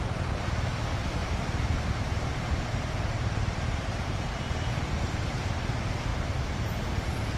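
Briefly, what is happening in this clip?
Road traffic noise as a motorcade of cars drives past: a steady mix of engine hum and tyre noise.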